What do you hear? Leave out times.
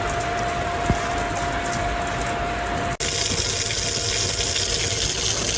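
Water spraying from a shower panel's jets, a steady hiss that changes abruptly a few times.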